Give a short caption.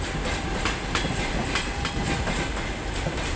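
Passenger coaches rolling past close by, their wheels clattering over the rail joints in a rapid, uneven clickety-clack over a steady rolling rumble.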